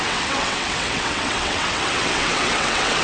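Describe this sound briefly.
Buses driving on a wet road: a steady hiss of tyres on the wet surface mixed with engine noise. It builds as a double-deck bus draws near and passes.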